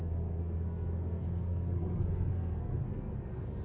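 Car cabin noise: a steady low engine and road drone heard from inside the car, its deepest hum easing off a little after two seconds in.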